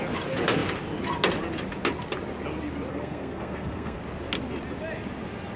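Cable car being pushed around by hand on a wooden turntable: a steady low rumble broken by several sharp clanks and knocks.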